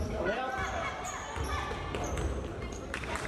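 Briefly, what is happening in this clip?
A basketball being dribbled on a hardwood gym floor during play, with voices of players and spectators calling out, echoing in a large gym.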